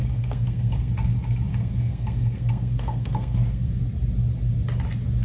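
Wooden stir stick stirring thin acrylic paint in a plastic measuring cup, giving irregular light clicks and taps as it knocks against the cup walls, over a steady low hum.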